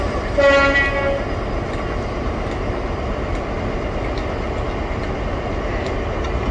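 Class 43 HST power car sounding a short toot on its horn about half a second in, over the steady low rumble of its diesel engine as it moves slowly along.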